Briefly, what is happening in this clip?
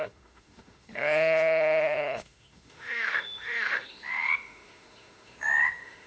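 A string of different animals' calls, one after another.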